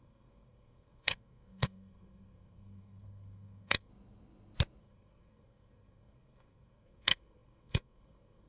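Computer mouse buttons clicking six times, in three loose pairs about half a second apart.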